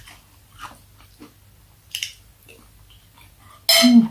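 A person eating rice noodles in curry: soft chewing and small mouth and spoon clicks, with one louder, sharp noise near the end.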